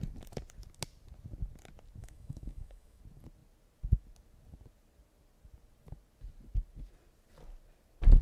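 Cardboard hobby boxes being handled on a table: a series of soft thumps and light taps, with a sharper knock midway and the loudest thump near the end as hands take hold of the stack.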